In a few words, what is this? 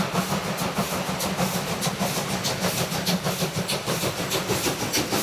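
steam locomotive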